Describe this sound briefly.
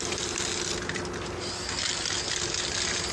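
Aerosol spray-paint can hissing in long bursts with short breaks between, as paint is sprayed onto a wall, with a few sharp clicks.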